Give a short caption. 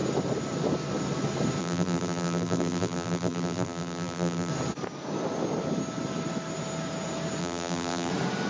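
A river passenger boat's engine running at speed, with a steady whine over the rush of water along the hull and wake.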